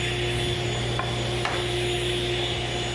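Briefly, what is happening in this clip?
Table saw running while a hardwood rail is ripped to width along the fence.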